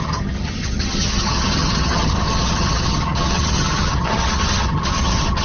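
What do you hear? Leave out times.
Airbrush hissing as it sprays paint onto plastic model parts, in many bursts that stop and start as the trigger is worked, over a steady low hum.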